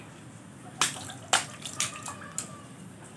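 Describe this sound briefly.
A toddler's hands and bare feet patting and splashing in a shallow rain puddle on paving: irregular small splashes and slaps.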